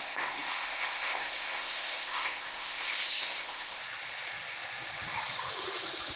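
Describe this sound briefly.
Tomato sauce sizzling steadily in a pot while a wooden spoon stirs and scrapes through it.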